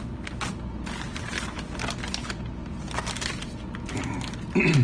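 Plastic mailer packaging crinkling and rustling in irregular crackles as it is handled and its contents are pulled out.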